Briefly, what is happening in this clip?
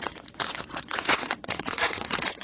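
Foil wrapper of a Pokémon trading card booster pack crinkling and tearing as it is handled and ripped open by hand, with an irregular crackle throughout.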